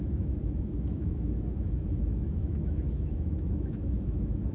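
Steady low rumble inside a jet airliner's cabin as it descends towards landing.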